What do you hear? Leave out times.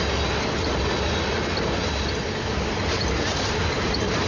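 Loaded freight train of tank cars rolling past close by, its steel wheels running steadily on the rails, with a faint thin wheel squeal over the noise.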